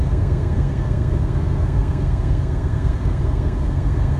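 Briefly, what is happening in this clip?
Steady low road and engine rumble heard inside a vehicle's cab moving at highway speed.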